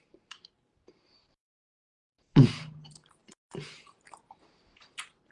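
A person chewing a mouthful of food, with irregular wet smacks and small mouth clicks; about two and a half seconds in comes a short louder noise with a brief low hum.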